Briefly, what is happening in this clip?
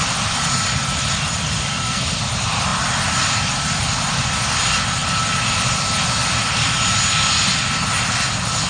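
Mil Mi-17 transport helicopter's twin turboshaft engines running with the rotors turning on the ground before lift-off. A steady, loud rush of rotor and engine noise carries a thin, high, constant turbine whine.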